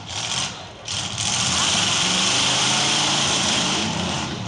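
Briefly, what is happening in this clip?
Several demolition derby trucks' engines running and revving loudly together.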